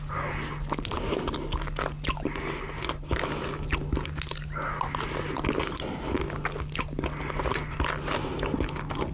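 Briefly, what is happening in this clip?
Close-miked mouth sounds of eating stracciatella pudding, a soft cream mousse with chocolate flakes, from a spoon. There is wet chewing and smacking with many sharp clicks, and the bits of chocolate are slightly crunchy.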